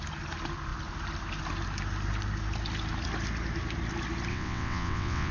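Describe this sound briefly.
Hands sloshing and splashing in shallow muddy water, feeling for fish, with small irregular splashes.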